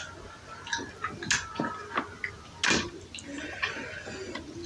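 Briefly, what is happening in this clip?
Snow crab legs being cracked and their shells picked apart by hand: a string of sharp, irregular cracks and clicks with short rustling scrapes between.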